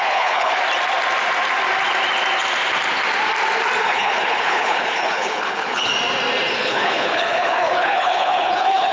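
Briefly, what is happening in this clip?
Live basketball play echoing in a sports hall: a basketball bouncing on the court as it is dribbled, with players and others calling out over the game noise.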